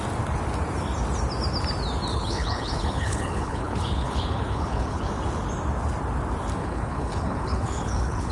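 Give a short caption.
Small birds chirping over outdoor background noise.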